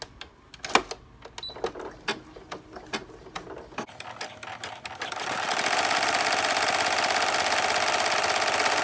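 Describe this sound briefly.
Single-needle home embroidery machine running a stitch-out, in sped-up footage.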